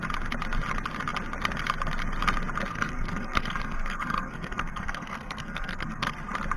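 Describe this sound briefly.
Motorcycle riding through heavy rain: dense pattering of raindrops on the camera over wind and engine noise, with a steady siren tone.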